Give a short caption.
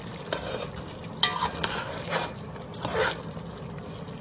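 Metal spoon stirring chicken pieces and tomato paste in a pot, knocking and scraping against its sides.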